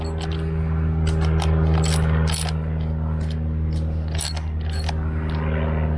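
Socket wrench on a long extension running in the bolts of an outboard's lower unit, with irregular sharp metallic clicks and clinks. A steady low motor hum sounds underneath.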